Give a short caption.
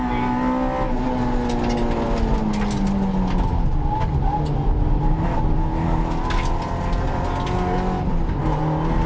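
Suzuki Swift rally car's engine revving hard, its pitch rising and falling through gear changes as the car is driven at speed.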